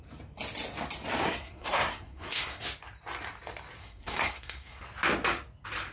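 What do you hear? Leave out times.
Small metal hardware and tools being handled on a wooden door: irregular clinks, rattles and knocks, grouped in clusters.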